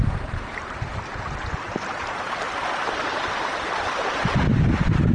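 Muddy rainwater runoff rushing in a shallow stream down a paved driveway, a steady splashing rush that grows a little as it comes closer. From about four and a half seconds in, gusts of wind rumble on the microphone and become the loudest sound.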